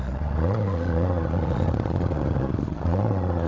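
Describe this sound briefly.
Triumph Thunderbird motorcycle engine idling.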